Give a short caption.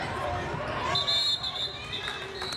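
A basketball being dribbled on a hardwood gym court, with voices of players and spectators echoing in the hall and several short high squeaks scattered through.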